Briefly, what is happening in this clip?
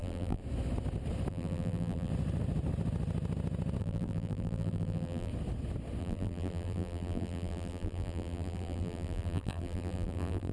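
Motorcycle's V-twin engine running at road speed, heard from the bike's own camera with wind rushing over the microphone.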